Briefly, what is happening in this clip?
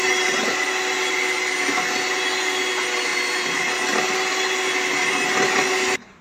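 Handheld electric mixer running steadily with an even motor hum, its beaters working butter cake batter in a stainless steel bowl.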